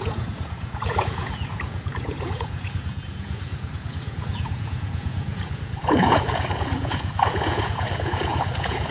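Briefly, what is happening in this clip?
Water splashing and sloshing around a person's legs as he wades through shallow pond water carrying a basin.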